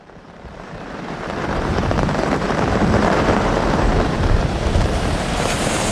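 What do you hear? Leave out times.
Heavy rain and strong wind.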